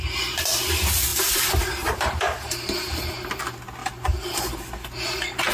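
Scattered light knocks, clicks and rubbing of plastic parts being handled, as the drain tubes are pulled off the back of a refrigerator, over a low steady hum.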